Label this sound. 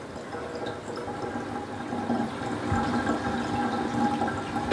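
water tap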